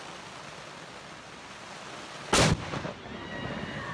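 Steady rain hiss, then about two and a half seconds in a very close lightning strike: one sharp thunder crack, very short and so loud it overloads the recording.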